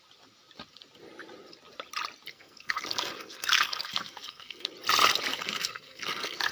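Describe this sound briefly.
Water splashing and trickling in irregular bursts as a hand net scoops fish out of a wire-mesh fish trap.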